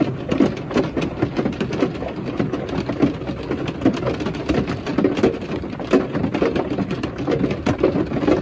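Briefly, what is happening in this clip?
Rain falling on a parked car, heard from inside the cabin as a dense, steady spatter of drops.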